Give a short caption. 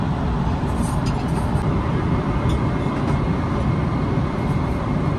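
Steady cabin roar of a Boeing 777-300ER airliner in flight: jet engine and airflow noise heard from inside the passenger cabin, an even rumble with a faint steady whine above it.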